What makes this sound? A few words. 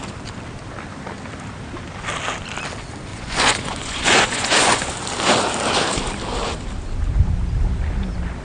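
bird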